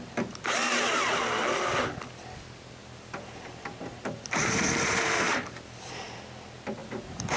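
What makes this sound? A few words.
cordless drill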